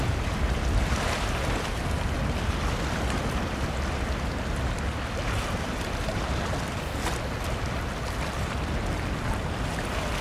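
Wind buffeting the microphone, a steady uneven rumble, over the wash of choppy sea water with a few faint splashes.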